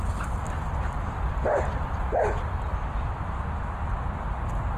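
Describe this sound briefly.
A dog barking a few short times.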